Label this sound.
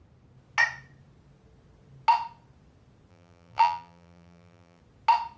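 metronome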